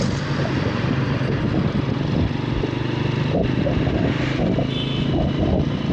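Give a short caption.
Motorcycle riding along a mountain road: the engine runs steadily under road and wind noise.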